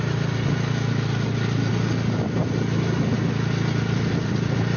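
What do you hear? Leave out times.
Bajaj Dominar motorcycle running steadily on the road, its single-cylinder engine hum under a rush of wind noise.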